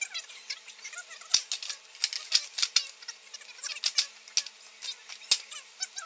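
Sped-up time-lapse audio of plastic tennis-ball canisters being loaded into a metal shopping cart: a rapid, irregular clatter of sharp knocks and clicks, with high-pitched warbling chirps between them.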